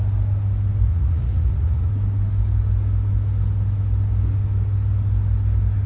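Steady low hum of background noise, with a faint click near the end.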